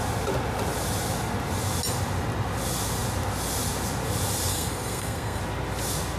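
Hot oil in an electric deep fryer sizzling faintly around frying tempura, swelling and easing in waves. A few light clicks of metal tongs against the wire fryer basket, the sharpest about two seconds in.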